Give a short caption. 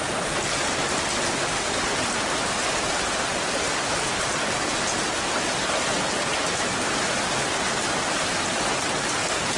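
Hail falling steadily: a dense, even hiss of ice pellets striking the ground and plants, with scattered sharper ticks of single stones.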